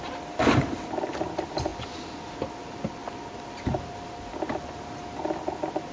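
Hard-shell rooftop tent being closed by hand: rustling of the tent fabric with a thump about half a second in, followed by scattered light taps and clicks from the shell and its fittings. A faint steady whine sits underneath.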